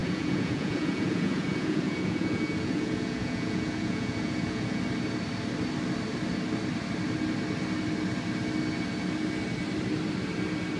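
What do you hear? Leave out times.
C-17 Globemaster III's four turbofan engines at takeoff and climb power, heard inside the cockpit as a steady, dense engine-and-airflow noise with a faint high whine.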